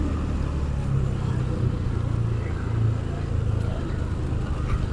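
Motorcycle engine running steadily at low speed as it rides along, with road and wind noise.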